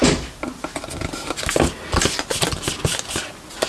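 Small card box and pieces of patterned paper being handled and fitted together by hand: irregular rustling of card and paper with scattered light taps and clicks, the sharpest one about two seconds in.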